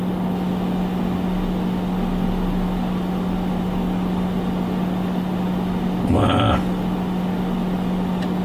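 Steady low hum with an even fan-like hiss from running bench test equipment. A short, loud noise breaks in once, about six seconds in.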